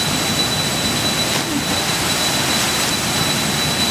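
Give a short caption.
Steady rushing of river rapids and a waterfall.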